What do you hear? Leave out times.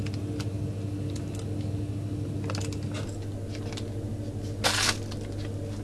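Scattered soft clicks and rustles of packets being handled.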